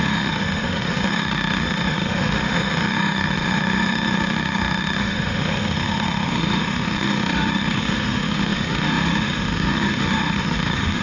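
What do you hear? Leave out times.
Racing kart engine running hard on a dirt oval, heard from the kart's onboard camera.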